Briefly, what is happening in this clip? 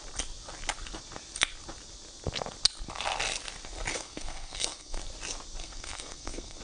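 Biting and chewing crumb-coated fried pastry: the crisp crust crunches and crackles in many quick, irregular clicks.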